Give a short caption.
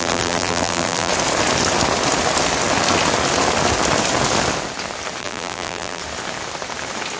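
Heavy rain falling, a dense steady hiss with a patter of drops.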